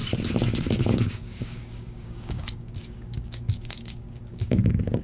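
Computer keyboard keys clicking, then a pair of dice clattering as they are rolled onto a desk mat, with a short burst of clatter about four and a half seconds in.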